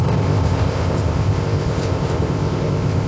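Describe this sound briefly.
Cummins ISL9 diesel engine and ZF Ecomat transmission of a transit bus, heard from on board while running: a steady low drone.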